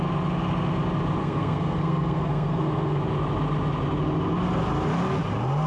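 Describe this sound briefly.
Big-block V8 of a dirt modified running steadily at slow pace-lap speed behind the pace truck, heard loud from inside the cockpit.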